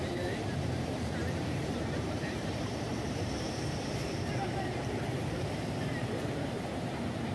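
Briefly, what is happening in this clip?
River in flood running fast and churning, a steady low-pitched rushing noise of swollen water.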